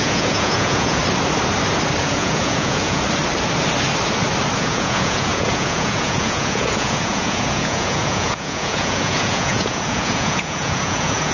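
Steady rushing of a river, a loud even roar of flowing water, with a few faint knocks in the second half.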